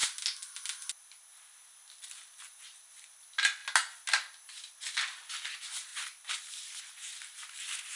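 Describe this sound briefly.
Bonito fillet searing in a hot stainless steel frying pan.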